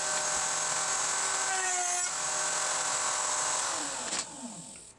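Router under a SHARK RS1000 Pro CNC router table running steadily with a dovetail bit, its tone shifting briefly about two seconds in. Near four seconds it is switched off and winds down, falling in pitch.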